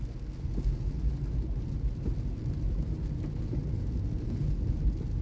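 Steady low rumble of a car driving on a wet road in the rain, heard from inside the car.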